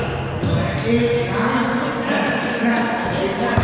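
Players' voices echoing in an enclosed racquetball court, with sharp smacks of the wallyball, once about a second in and again near the end.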